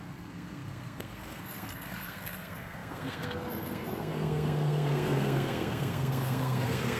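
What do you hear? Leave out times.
Road traffic with a motor vehicle's engine running.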